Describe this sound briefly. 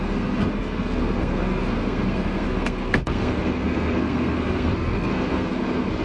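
Steady low hum and rumble of a running car heard from inside the cabin.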